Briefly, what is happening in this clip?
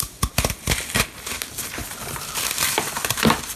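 Hands crushing and crumbling dry reformed chalk blocks into pieces and powder: irregular crackling and crunching with sharper snaps now and then.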